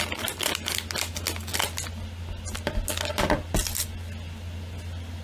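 Scissors snipping across the top of a plastic snack bag, a quick run of sharp cuts for about two seconds, then a few crinkles of the wrapper about two and a half seconds in.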